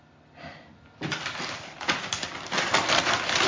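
A newspaper rustling and crackling as it is taken and opened, starting about a second in and going on to the end.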